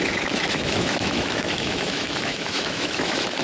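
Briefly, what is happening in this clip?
Mountain bike riding down a wet, muddy trail: a steady rush of tyre and wind noise with scattered clicks and rattles.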